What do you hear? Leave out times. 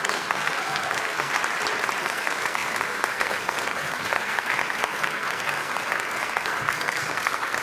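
Audience applause, breaking out suddenly into dense, steady clapping.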